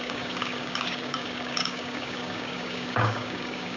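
Raw chicken pieces and curd sizzling in hot oil in a pan, over a low steady hum. A few light clicks in the first two seconds, and one sharp knock about three seconds in.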